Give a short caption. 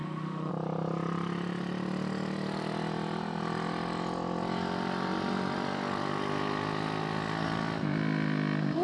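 SND ZS190 single-cylinder four-stroke motorcycle engine, a Daytona Anima 190 replica, running under way.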